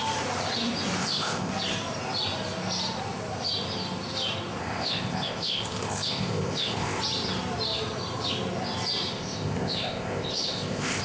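A bird chirping over and over, short high chirps about twice a second, with a faint low hum underneath.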